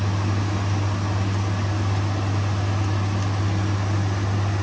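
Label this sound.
electric fan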